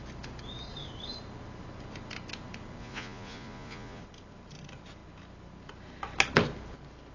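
Scissors snipping through thin cereal-box cardboard: faint scattered cuts, with two louder snips about six and a half seconds in.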